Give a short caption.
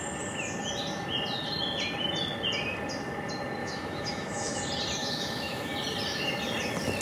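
Small birds singing and chirping over quiet outdoor ambience.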